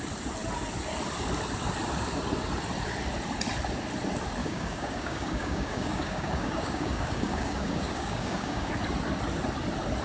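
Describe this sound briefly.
Water rushing steadily over a small rock cascade into a pool, a constant even noise close to the microphone.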